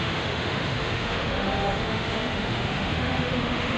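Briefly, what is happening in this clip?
Heavy rain pouring steadily onto a flooded concrete yard, a constant even hiss of falling water.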